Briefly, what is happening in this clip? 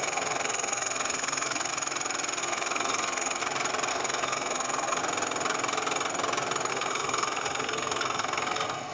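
Milling machine running, its cutter taking a light skim cut across the crown of a hypereutectic aluminium piston. A steady machining noise with a high whine.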